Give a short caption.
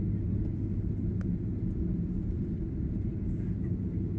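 Steady low rumble inside a jet airliner's cabin as it rolls along the runway just after landing, the engines and the wheels on the pavement making one even drone.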